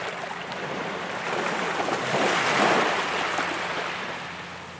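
Sea waves washing up on a sandy shore, a rush of surf that swells to its loudest about three seconds in and then fades away.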